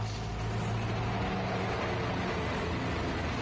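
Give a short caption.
Busy road traffic: a truck's diesel engine running close by.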